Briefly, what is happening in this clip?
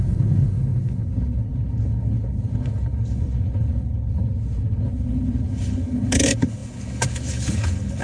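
Car engine and road noise heard from inside the cabin while driving: a steady low rumble.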